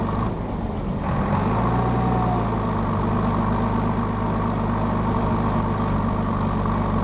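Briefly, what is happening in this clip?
Tractor diesel engine running steadily while driving along a road, its pitch dipping and picking back up a few times.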